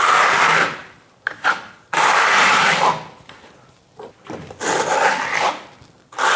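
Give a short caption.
Notched trowel spreading a thick coat of lime plaster across a wall panel.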